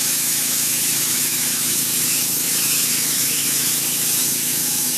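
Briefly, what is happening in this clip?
Pressure washer jet spraying water hard against a flat surface: a loud, steady hiss with a constant low hum underneath.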